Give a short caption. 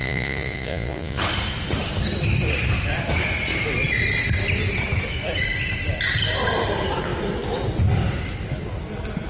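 Badminton being played: sharp racket hits on the shuttlecock, shoes squeaking on the court mat, and thudding footfalls from players moving about the court.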